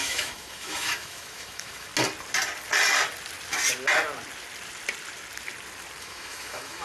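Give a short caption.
Perforated metal ladle scraping and knocking against a large metal cooking pot as a thick curry is stirred, in scattered irregular strokes.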